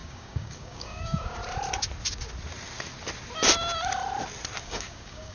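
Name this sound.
cat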